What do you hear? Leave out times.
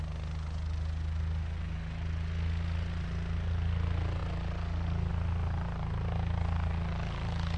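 Helicopter running: a steady low drone from engine and rotor with a slow, even pulsing, rising a few times into swells of higher rushing sound.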